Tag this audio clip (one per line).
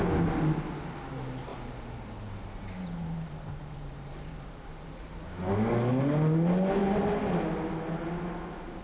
accelerate
accelerating
acceleration
ambience
atmosphere
automotive
car
city
engine
fast
Ferrari
field-recording
France
Lamborghini
motor
Nanterre
Porsche
race
racer
racing
road
speed
sports-car
street
supercar
town